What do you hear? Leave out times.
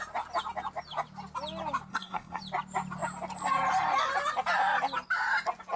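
Backyard chickens clucking steadily.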